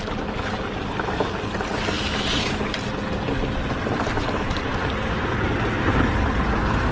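Steady wind and a low outdoor rumble on the microphone, growing slightly louder near the end, with no distinct events.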